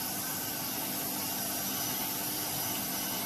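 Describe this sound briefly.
Crankshaft grinding machine's abrasive wheel grinding a JCB engine crankshaft journal under a stream of coolant.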